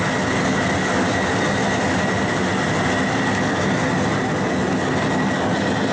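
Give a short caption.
Outdoor dual-flame gas cooker burner running on high under a large pot of boiling water: a loud, steady rush with a thin, steady high tone over it.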